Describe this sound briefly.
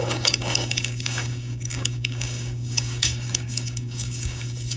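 LEGO plastic bricks clicking and rattling as they are pressed together and handled.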